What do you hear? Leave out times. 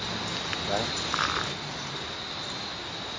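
Small metal fishing tackle clinking and jangling as it is handled, with scattered clicks and rustles.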